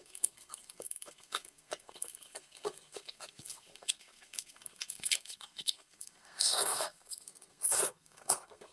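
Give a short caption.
Close-miked eating of raw red shrimp: the shells crack and peel in many small crisp clicks. A few longer wet sucking sounds come as the heads are sucked.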